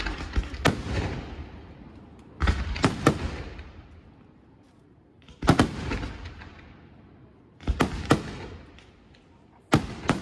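Aerial fireworks bursting in volleys: five clusters of several sharp bangs, coming every two to three seconds, each cluster trailing off in an echo that dies away before the next.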